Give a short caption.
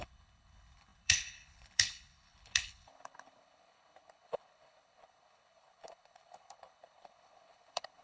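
Footsteps through dry fallen leaves with a few sharp snaps.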